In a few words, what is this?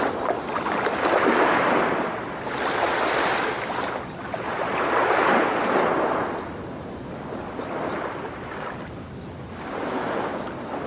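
ocean waves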